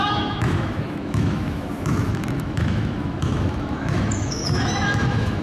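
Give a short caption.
Basketball game sounds in a gymnasium: a basketball bouncing on the hardwood court, with players and spectators calling out throughout.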